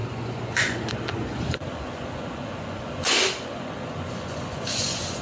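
A few light mechanical clicks, then a single sharp shot from a BB rifle about three seconds in, followed by a brief hiss.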